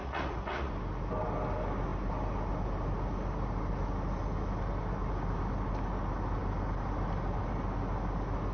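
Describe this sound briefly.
Steady low rumble.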